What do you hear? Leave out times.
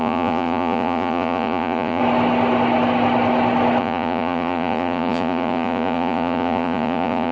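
New Holland FX28 self-propelled forage harvester chopping standing corn, with the tractor pulling the silage wagon alongside: a steady mechanical drone with a constant low hum.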